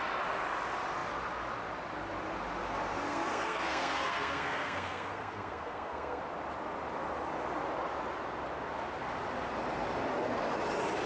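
Road traffic passing on a city street: a motor scooter, cars and a city bus go by, the noise swelling about three and a half seconds in and again near the end as the bus passes close.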